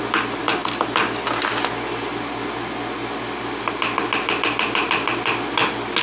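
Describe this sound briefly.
Light metal clicks and rattles from the pins and springs of a Defiant 5-pin lock being dumped out of its cylinder.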